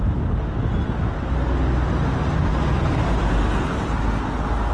Soundscapes > Urban
Electric tram operating on metal rails. High-pitched rail friction and metallic wheel screech, combined with steady electric motor hum. Rhythmic clacking over rail joints, bell or warning tone faintly audible. Reflections of sound from surrounding buildings, creating a resonant urban atmosphere. Recorded on a city street with embedded tram tracks. Recorded on iPhone 15 in Tampere. Recorded on iPhone 15 outdoors at a tram stop on a busy urban street. Used for study project purposes.
tramway, tram, transport